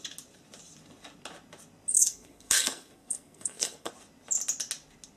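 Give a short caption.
Screw cap of a hot sauce bottle being wrenched open by hand.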